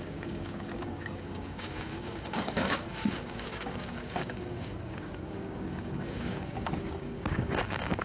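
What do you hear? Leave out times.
Dry straw and grass stems of a baby rabbits' nest rustling and crackling in scattered short clicks.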